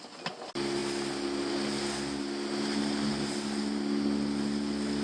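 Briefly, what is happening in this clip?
Water rushing and splashing past a small boat's hull.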